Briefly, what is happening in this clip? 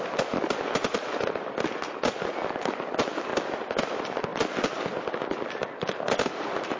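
Aerial fireworks bursting without a pause: many shells going off at once, their overlapping bangs and crackles running together into one continuous barrage.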